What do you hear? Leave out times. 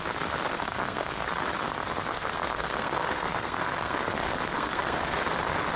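Heavy rain falling on a river's surface: a steady, even hiss of countless drops.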